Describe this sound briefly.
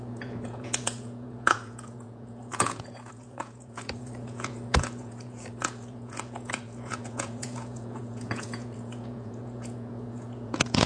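Smoked Liberian clay being bitten and chewed close to the microphone: irregular, sharp, dry crunches, some loud, over a steady low hum.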